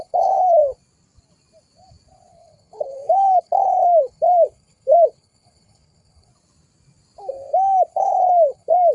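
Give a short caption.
Spotted dove (tekukur) cooing.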